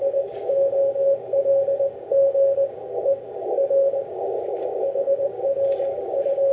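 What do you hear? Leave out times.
Morse code (CW) from the other station coming through a ham radio transceiver: a single tone of about 600 Hz keyed in a steady run of dots and dashes, over a band of hiss around the tone.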